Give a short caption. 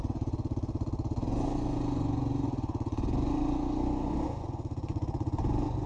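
A small ATV engine running steadily as the quad is ridden along a trail, its pitch rising and falling with the throttle, with a few brief dips.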